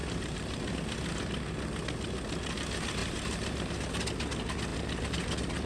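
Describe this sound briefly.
The twin Wright R-2600 radial engines of a North American B-25 Mitchell idling just after a cold start.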